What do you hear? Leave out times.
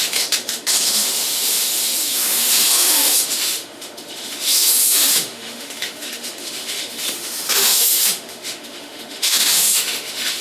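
Hand cleaning a bathroom mirror.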